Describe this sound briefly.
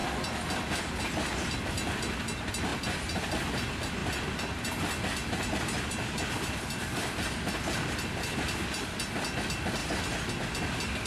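Freight cars rolling steadily past over a grade crossing, wheels clacking on the rail.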